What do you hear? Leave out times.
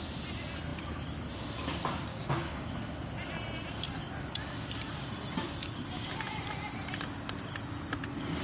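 Steady high-pitched chirring of an insect chorus, with a few faint clicks.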